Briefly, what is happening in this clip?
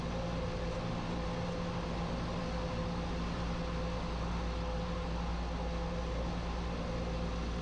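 Twin Garrett TPE331-10 turboprop engines of a Turbo Commander running steadily at low taxi power. A steady mid-pitched tone sits over a low hum.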